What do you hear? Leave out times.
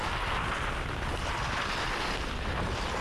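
Wind buffeting an action camera's microphone while skiing fast downhill, with the hiss of skis on snow.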